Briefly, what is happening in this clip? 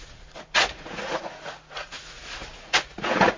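Snow shovel digging into deep snow: repeated, irregular crunching scrapes as the blade is driven in and shovelfuls of snow are thrown aside. A faint steady low hum runs underneath.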